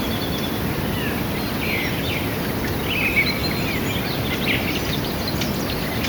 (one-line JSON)
{"date": "2014-02-19 10:00:00", "description": "Lagoaça, Freixo de Espada À Cinta, Portugal Mapa Sonoro do Rio Douro. Douro River Sound Map", "latitude": "41.19", "longitude": "-6.70", "altitude": "196", "timezone": "Europe/Lisbon"}